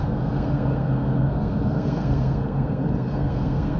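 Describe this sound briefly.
Steady low mechanical drone, like an engine running at a constant speed, with a few faint small clicks from close hand-handling.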